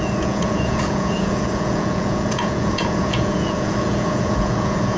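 Steady low machine hum, with a few faint light clicks scattered through it.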